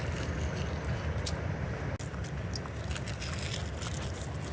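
A steady low rumble, with scattered light clicks and crackles as boiled-egg shells are cracked and peeled by hand.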